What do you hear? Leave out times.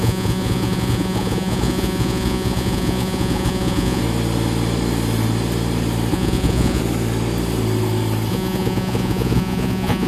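Tata Hitachi excavator's diesel engine running steadily at a constant pitch while the boom and bucket work.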